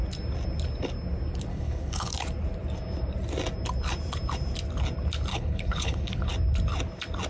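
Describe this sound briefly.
A person eating close to the microphone: mouth sounds of chewing, with frequent sharp, irregular crunches from crunchy pork ear and crisp raw radish eaten with a rice-noodle salad.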